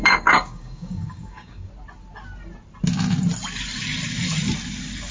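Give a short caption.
Two quick clinks of dishware.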